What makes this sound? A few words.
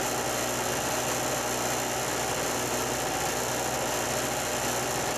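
generator engine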